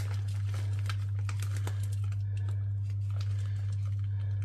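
Ground walnuts poured from a crinkling packet into a Thermomix's steel mixing bowl: irregular light ticks and rustles, busiest in the first two seconds and again near the end. A steady low hum runs underneath.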